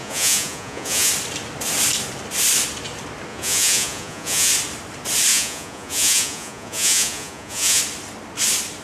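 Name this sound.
broom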